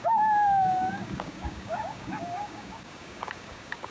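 An animal call: one pitched call about a second long, falling slightly, then several short chirps and a few sharp clicks.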